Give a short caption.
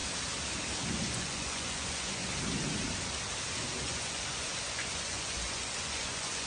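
Heavy rain falling steadily through woodland, a constant hiss.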